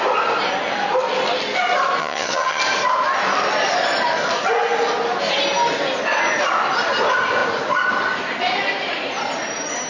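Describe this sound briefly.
A dog barking and yipping again and again as it runs an agility course, with people's voices mixed in.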